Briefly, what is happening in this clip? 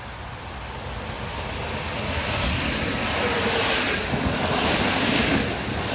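Electric-hauled passenger train passing close by.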